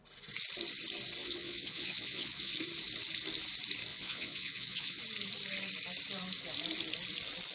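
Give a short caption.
Kitchen tap running hard onto a hand and into a stainless steel sink while the fingers are scrubbed under the stream.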